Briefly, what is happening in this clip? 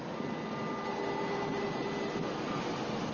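São Paulo Metro train at the platform.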